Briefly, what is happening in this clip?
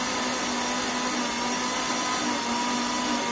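Bosch Universal stand mixer running steadily with a constant whine, its dough hook kneading a ball of soft pretzel dough.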